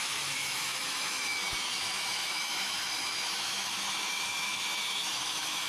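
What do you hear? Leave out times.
DeWalt angle grinder cutting through a seized steel nut on a Hendrickson trailer suspension pivot bolt, its motor pitch dipping and recovering as the disc is pressed into the metal.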